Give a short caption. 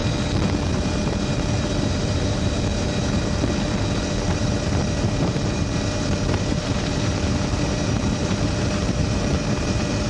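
Helicopter rotor and engine noise mixed with wind rushing past through the open doors: a loud, steady drone with a few steady high-pitched whines running through it.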